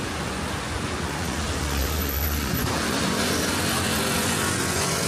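Street traffic: the low rumble of passing motor vehicles, with one engine growing louder through the second half as it passes close by. A single sharp tick sounds about halfway through.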